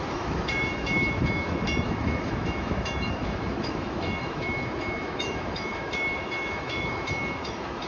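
Railroad grade-crossing bell ringing in repeated strokes while the crossing signals are active, over the low rumble of a Metra commuter train standing a distance down the track.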